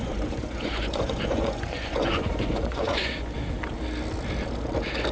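Velotric Summit One e-bike rattling over a rocky trail, with many small knocks from the bike and tyres on rock and a low steady rumble underneath.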